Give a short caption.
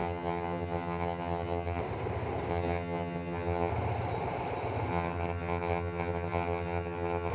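General Electric GEA-class diesel-electric locomotive running with a steady low diesel drone as it hauls a passenger train slowly past.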